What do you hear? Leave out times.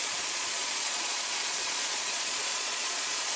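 Lit oxy-fuel torch flame hissing steadily.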